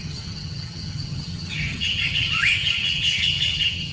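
A bird's rapid trilling call comes in a little before halfway and runs to the end, with one short rising note in it, over a steady, evenly pulsing high insect chirp.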